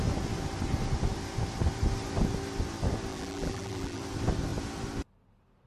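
Small motorboat underway at speed: a steady engine drone under heavy wind noise on the microphone, with occasional thumps. It cuts off abruptly about four and a half seconds in, leaving only a faint background.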